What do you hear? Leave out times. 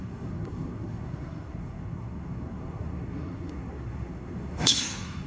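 A golf driver striking a teed ball.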